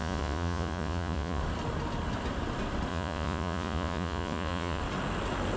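Paramotor engine running in flight, with heavy wind noise buffeting the camera's microphone.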